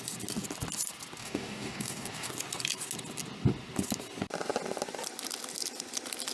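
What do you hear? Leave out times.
Origami paper rustling and crackling in many short, irregular crinkles as hands fold and crease it.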